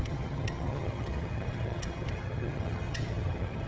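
Room background in a gym: a steady low hum with scattered sharp clinks every half second to a second.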